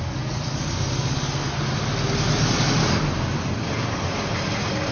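Road traffic going by: a steady low rumble of vehicle engines, with a higher hiss that builds and then fades out about three seconds in.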